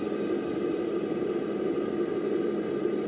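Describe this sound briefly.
The bed drive of a scratch-built RC rollback tow truck whirring steadily as the tilted bed lowers flat under a loaded model pickup.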